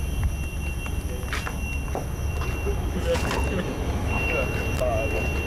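Volvo coach bus's diesel engine idling with a steady low rumble, a thin high whine running over it, and a few sharp knocks.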